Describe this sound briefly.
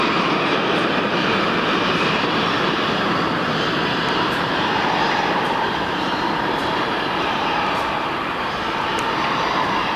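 R160A subway train pulling out of a station.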